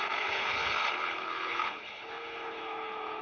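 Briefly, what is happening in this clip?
Mercedes-AMG engine sound played from a novelty sound pen's tiny speaker, thin with no deep low end.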